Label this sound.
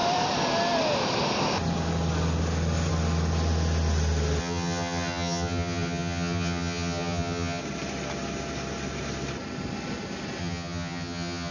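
aircraft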